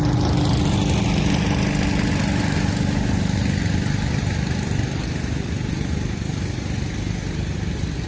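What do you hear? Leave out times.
A motor vehicle engine running close by, its pitch rising and falling.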